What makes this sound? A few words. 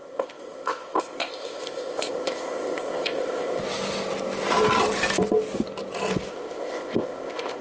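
hatchet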